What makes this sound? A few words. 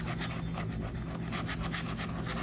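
scratch-off ticket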